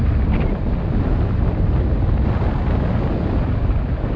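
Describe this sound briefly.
Steady wind buffeting the microphone of a Honda CRF250 Rally dirt bike riding along a dirt track, with the bike's single-cylinder engine running underneath.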